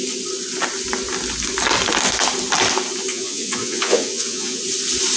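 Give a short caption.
Shredded cabbage sizzling in a hot frying pan as it is stirred with a wooden spatula, which scrapes and taps the pan now and then.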